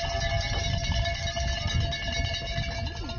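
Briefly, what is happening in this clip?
Spectators cheering and shouting.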